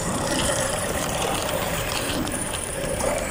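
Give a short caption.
Märklin 37770 H0 model railcar running past on the track: a faint whir with scattered light clicks as it rolls by.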